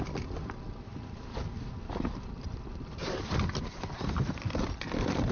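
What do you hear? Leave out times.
Honda 30 hp four-stroke outboard motor running steadily.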